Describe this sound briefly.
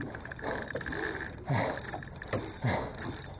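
Shimano Stella 10000PG spinning reel under the load of a big tuna, clicking rapidly and whirring mechanically.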